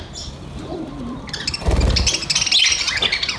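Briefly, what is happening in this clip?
A flock of budgerigars chattering and chirping in several bursts, with wings flapping as birds fly about the aviary.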